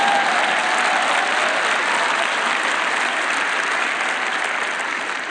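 A large arena audience applauding, the clapping slowly fading toward the end.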